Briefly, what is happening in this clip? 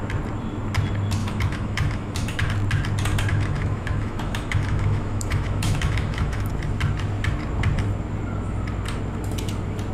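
Computer keyboard keys tapped in quick, irregular runs, the presses that nudge and match the paint source frame by frame, over a low steady hum.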